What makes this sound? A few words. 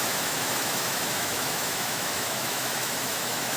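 rain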